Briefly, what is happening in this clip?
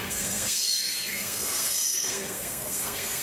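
Double-stack container well cars of a freight train rolling past close by.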